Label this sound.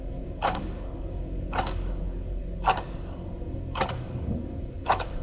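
clock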